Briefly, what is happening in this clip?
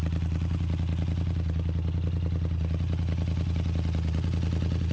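2018 Moto Guzzi V7 III's air-cooled 744 cc transverse V-twin, breathing through Agostini short aftermarket pipes, started on the button.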